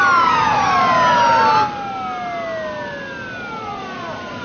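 Several police car sirens wailing at once, their overlapping tones sliding slowly down in pitch. The sirens drop noticeably in level about two seconds in, then carry on with quicker up-and-down wails.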